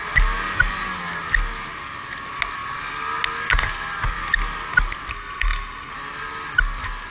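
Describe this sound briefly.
Snowmobile running along a bumpy snow trail, its steady engine note broken by frequent sharp knocks.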